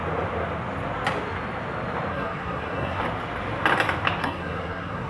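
Steady low background noise with a faint click, then a short run of clicks and rattles about three and a half seconds in, from a parked motorcycle being handled.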